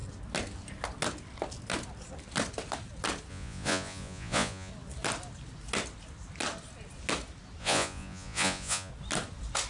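Marching boots of a soldiers' honour guard striking stone paving in unison, a sharp crack about one and a half times a second. Near the end, extra strikes fall between the beats.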